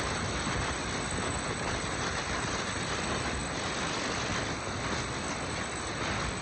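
Kubota M6040 SU tractor's four-cylinder diesel engine running under load as it pulls a disc plough through heavy clods of soil, with a steady high hiss over it.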